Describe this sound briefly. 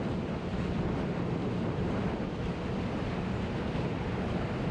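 Sea-Doo Fish Pro personal watercraft running under way over choppy water, with wind buffeting the microphone and water rushing along the hull over a steady engine hum.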